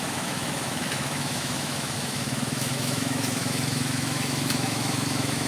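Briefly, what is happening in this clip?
Steady road traffic noise.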